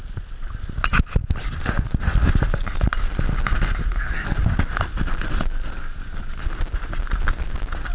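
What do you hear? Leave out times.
Wind and handling noise rumbling on a body-worn camera's microphone, with scattered knocks and clatter of gear being handled and moved.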